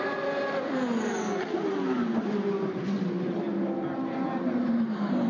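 Several race cars passing at speed one after another. Their engine notes overlap and each falls in pitch as it goes by.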